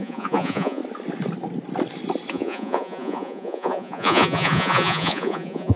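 Small waves lapping against a fishing boat's hull, with scattered light clicks and knocks. About three and a half seconds in, a burst of splashing lasting about a second as a hooked bass is pulled out of the water.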